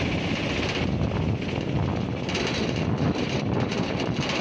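Steady rumble of a moving vehicle in traffic, heard from on board, with wind buffeting the microphone.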